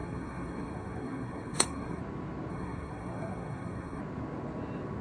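A golf club striking a golf ball off the tee: a single sharp click about one and a half seconds in. Under it is a steady low rumble with a faint steady hum.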